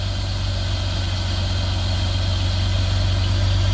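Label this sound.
car engine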